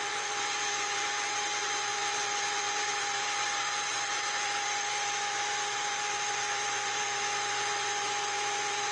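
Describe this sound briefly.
Seamer Down Now carpet seam tool's electric motor running steadily with a constant whine, a few faint knocks underneath.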